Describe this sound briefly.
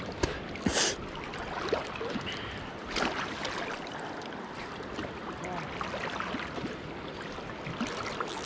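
Steady rush of the Kenai River's current flowing past, with a few sharp clicks from the rod and reel being handled.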